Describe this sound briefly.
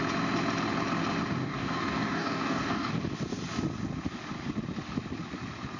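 Scania 124C 420 dump truck's diesel engine running steadily while its tipper body is hydraulically raised to unload gravel.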